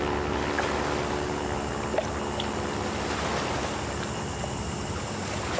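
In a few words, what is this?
airplane engine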